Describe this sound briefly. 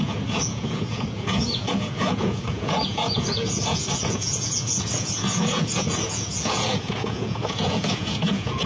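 Small knife cutting into the fibrous husk of a young green coconut: irregular scraping and crunching strokes with soft knocks as the blade works around the top.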